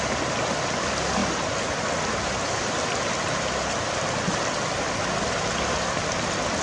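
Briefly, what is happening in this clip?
Shallow river running over a stony bed, a steady rushing of water, with a couple of brief sharp clicks.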